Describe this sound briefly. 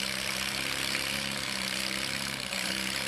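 Farmall H tractor's four-cylinder gasoline engine running under heavy load as it drags a pulling sled.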